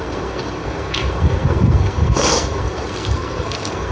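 Close-up eating sounds: soft chewing of a mouthful of rice, with small wet mouth clicks and a short sniff about halfway through.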